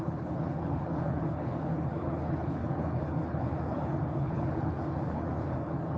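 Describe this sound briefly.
Steady low drone inside the cabin of a Boeing 737-800 in flight: the sound of its CFM56-7B turbofan engines and the airflow over the fuselage, with no change in pitch or level.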